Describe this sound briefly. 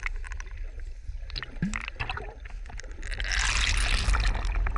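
Muffled underwater sound picked up by a GoPro in its waterproof housing, dunked in a shallow river.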